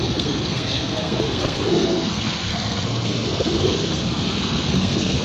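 Feral pigeons cooing low a few times over a steady rushing background noise.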